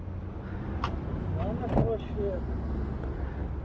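Steady low outdoor rumble, like distant traffic, under faint voices, with two light clicks about one and two seconds in.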